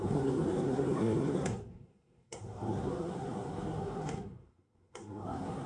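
Vacuum pump of an ACCO IFT vacuum therapy unit running in pulse mode. It hums for about two seconds, cuts out for under a second and starts again sharply, three times over.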